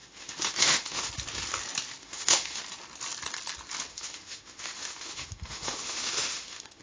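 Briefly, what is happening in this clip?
Clear plastic bag crinkling and rustling in irregular bursts as it is handled and a tablet in its case is pulled out of it.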